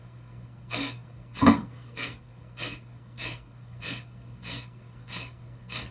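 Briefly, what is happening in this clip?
Breath of Fire yoga breathing.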